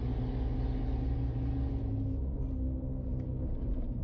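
Off-road 4x4's engine running steadily at cruising revs while driving. A hiss of road and wind noise over it thins out about halfway through.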